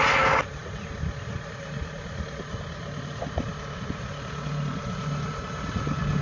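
Kubota RT120 single-cylinder diesel on a two-wheel walking tractor, running loud and steady, cuts off abruptly under half a second in. It gives way to a much fainter, steady low engine hum from a tracked combine harvester, with a few light clicks.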